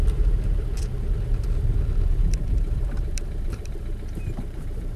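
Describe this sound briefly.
Road rumble inside a car's cabin as it drives slowly over an uneven street, with a few dull knocks from the rear: a knock the mechanic judges to be rubber hitting rubber, not metal.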